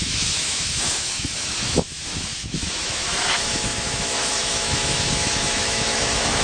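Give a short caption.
Air-powered spray gun with a gravity-feed cup spraying clear coat onto a carbon fiber part.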